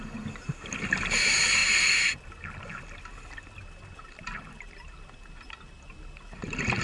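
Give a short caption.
Open-circuit scuba regulator breathing heard underwater.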